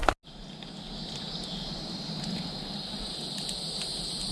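Insects droning faintly and steadily in a high-pitched chorus, after a brief rustle of a foil food pouch at the very start.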